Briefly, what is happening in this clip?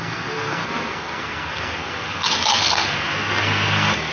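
Crisp crunching of a bite into raw cucumber.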